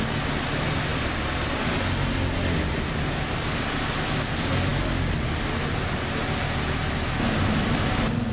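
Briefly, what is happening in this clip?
Audi R8 GT Spyder's V10 engine running at low revs as the car rolls slowly through a parking garage.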